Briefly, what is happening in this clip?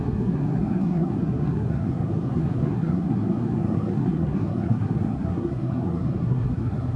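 Diesel engines of a DR3100-series diesel multiple unit running steadily under load, heard from inside a passenger car.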